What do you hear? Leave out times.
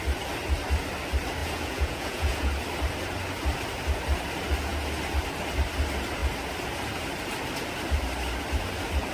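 A steady hissing rush.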